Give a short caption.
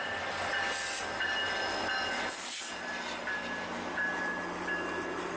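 GO Transit MP40PH-3C diesel-electric locomotive and bilevel passenger coaches rolling into a station and slowing, with a thin high metallic squeal coming and going as the train brakes.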